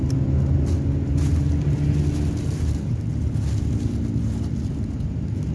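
An engine running steadily with an even low hum, with light scattered ticks over it.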